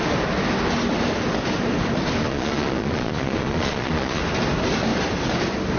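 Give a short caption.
Train of Budd-built R32 subway cars rolling by on elevated steel track, a steady rumble with the wheels clicking over rail joints.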